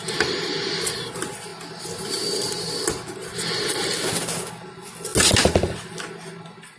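Red PVC electrical tape being unrolled and wrapped around soldered wire joints, with quiet rustling of the tape and wires. About five seconds in there is a short, loud crackle of tape pulled off the roll.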